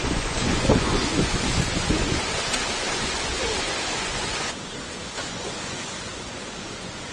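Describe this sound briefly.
Rushing river water from rapids and a waterfall.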